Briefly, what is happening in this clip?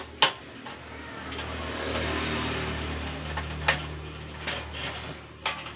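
Sharp metal clicks and knocks from a screwdriver and loose metal parts as screws are driven into the leg brackets of a gas-stove frame.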